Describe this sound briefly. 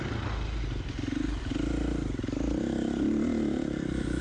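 Dirt bike engine running close by, its pitch rising and falling as the throttle opens and closes.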